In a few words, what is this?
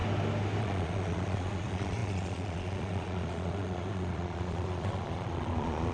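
truck engine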